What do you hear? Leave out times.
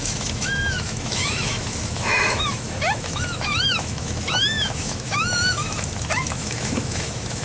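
Newborn cockapoo puppies squeaking.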